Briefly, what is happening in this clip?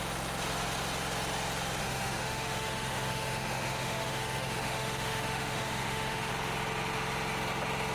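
Small engine of an M-50 hydraulic stone splitter running steadily at idle.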